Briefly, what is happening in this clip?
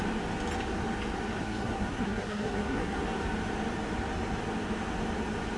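Case IH tractor engine running steadily under way, heard from inside the cab.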